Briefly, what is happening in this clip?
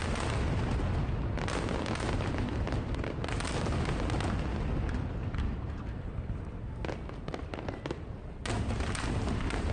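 Aerial fireworks display going off in rapid, overlapping volleys: a continuous run of deep booms and sharp crackling bursts.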